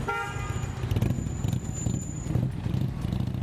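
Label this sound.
motorcycle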